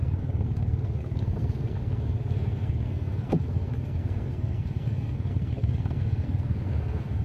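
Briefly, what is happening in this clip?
Wind buffeting the microphone in a steady low rumble, over small waves lapping in shallow sea water.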